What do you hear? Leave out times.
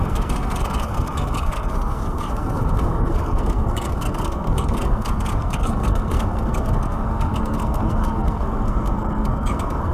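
Wind rushing over the microphone and tyre noise from a Black Tea Bonfire X electric motorcycle ridden at about 35 to 45 km/h, with no engine sound.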